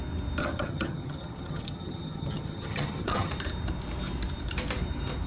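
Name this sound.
screwdriver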